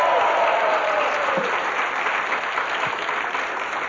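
Studio audience applauding, tapering off toward the end, with a long falling note heard over the clapping in the first second and a half.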